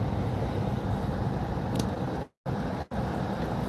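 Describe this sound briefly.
Steady low rumble of a car being driven, heard from inside the cabin: engine and road noise.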